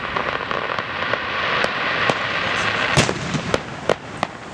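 Fireworks display with aerial shells bursting in a run of about eight sharp bangs, the loudest a little past three seconds in, over a steady hiss.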